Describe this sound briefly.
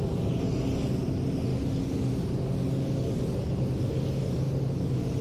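Gravity-feed spray gun hissing as it sprays basecoat onto car panels.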